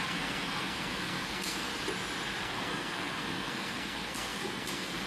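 Powder filling machine and its bottle conveyor running with a steady mechanical hum. Sharp clicks from the machine's mechanism sound once about one and a half seconds in, then four more times in the last two seconds.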